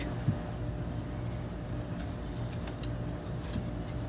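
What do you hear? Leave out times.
Small dogs playing on a wooden deck: faint, scattered scuffles and light taps of paws and claws on the boards.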